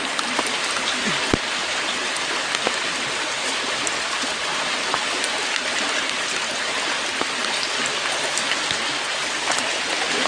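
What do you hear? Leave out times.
Steady rushing background noise, like running water, with scattered sharp clicks and ticks.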